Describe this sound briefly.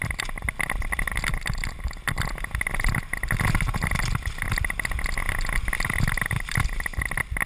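Downhill mountain bike riding down a rough dirt trail, heard from a camera mounted on the bike or rider: a continuous rushing rumble of wind and tyres on dirt, with the frame and parts rattling and knocking over bumps.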